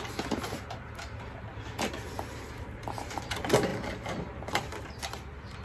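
Cardboard album box and plastic packaging being handled: scattered taps, scrapes and rustles as the box is lifted and turned, with a sharper knock about three and a half seconds in.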